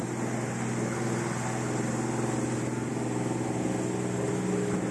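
The engine of a small passenger boat running steadily under way: a constant low drone, with water and wind rushing past the hull.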